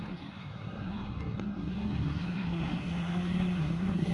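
Pit bike engine running at steady high revs as the bike leans through a corner, its pitch creeping up slightly and growing louder as it comes close.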